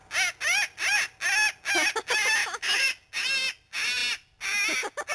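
White cockatoo calling: a rapid run of about a dozen short, harsh, high-pitched calls, roughly two a second, starting about half a second in.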